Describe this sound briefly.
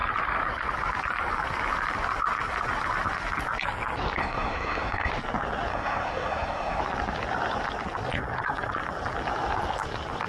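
Water splashing and sloshing, with scattered sharp knocks and clicks over a steady faint hiss.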